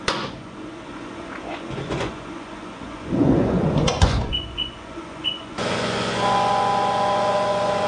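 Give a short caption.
A few clunks and three short high beeps.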